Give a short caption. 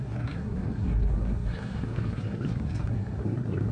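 Domestic cats purring steadily, a low, fast rumble, while one suckles from the other and is licked, with faint soft clicks over it.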